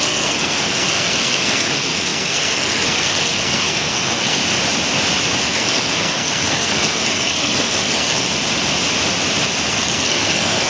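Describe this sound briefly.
Rows of jacquard power looms weaving sarees together in a weaving shed, making a loud, steady, unbroken din.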